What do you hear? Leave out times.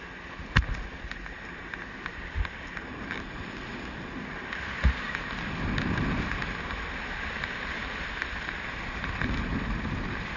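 Boat running over the water.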